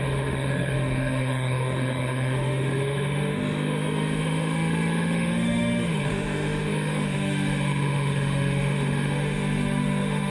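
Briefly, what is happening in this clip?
Engine of the onboard road vehicle at speed.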